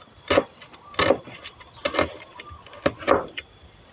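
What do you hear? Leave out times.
Insects chirping steadily in a high, pulsing trill.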